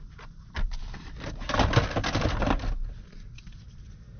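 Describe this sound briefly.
Plastic parts of a 2014 Ford Escape instrument cluster being handled: scattered clicks and taps.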